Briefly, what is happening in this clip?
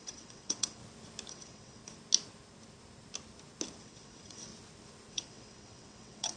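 Scattered light clicks of a plastic loom hook and rubber bands against the plastic pins of a Rainbow Loom as bands are hooked and looped up the loom. The clicks are faint and irregular.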